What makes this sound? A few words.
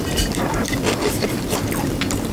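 laptop keyboard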